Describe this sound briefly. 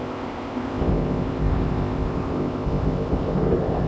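Ocean surf breaking and washing over a rock shelf, swelling and easing with each set of waves, with wind buffeting the microphone.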